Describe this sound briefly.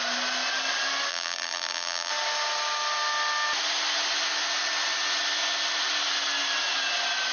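A few sharp metal clinks as a cutter bit is fitted into the router spindle's collet.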